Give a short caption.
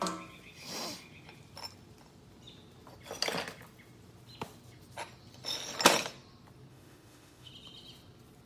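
Stone preform being worked by hand with an antler tool during flintknapping.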